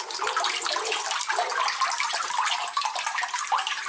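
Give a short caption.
Cleaning liquid splashing in a parts-washing tank.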